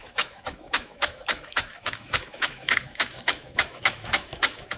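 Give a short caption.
Chef's knife chopping scallions on an end-grain wooden cutting board.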